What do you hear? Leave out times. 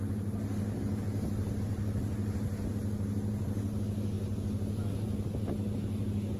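Small motorboat's engine running steadily underway, a low drone with the rush of water along the hull.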